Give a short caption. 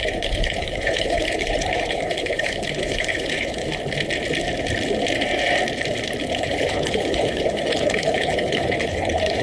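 Underwater ambience: a steady muffled hiss dotted with faint crackling clicks.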